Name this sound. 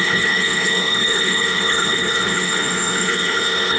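trim motor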